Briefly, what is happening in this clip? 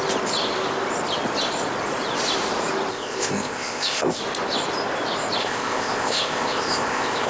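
Small birds chirping outdoors, short high calls repeating throughout.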